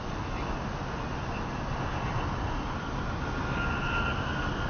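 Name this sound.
model airplane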